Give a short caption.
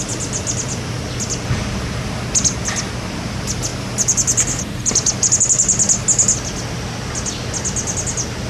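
White wagtail fledglings giving high, rapid begging chirps in short irregular bursts while being fed, over a steady low hum.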